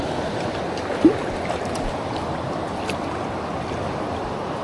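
River water flowing steadily around the wading angler, an even rushing hiss of the current, with one brief, sharp rising sound a little over a second in.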